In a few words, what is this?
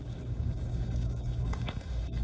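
cutting stem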